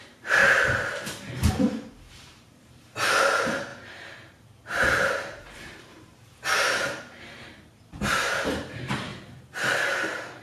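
A woman breathing hard during a dumbbell exercise: a forceful breath about every one and a half to two seconds, with a few dull thumps in between.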